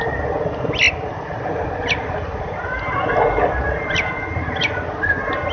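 Birds chirping: short, sharp chirps about once a second, with a few faint thin whistles, over a low steady rumble.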